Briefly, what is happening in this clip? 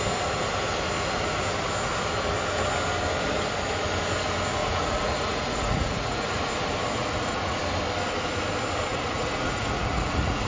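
Overhead electric boat hoist running steadily as it winches a cabin cruiser up out of the water in slings: a continuous mechanical drone with a thin high whine.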